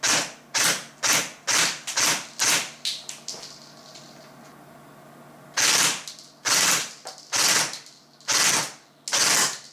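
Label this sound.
airsoft gun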